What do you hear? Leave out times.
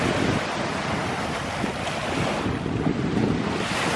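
Lake Superior waves washing steadily, with wind buffeting the microphone.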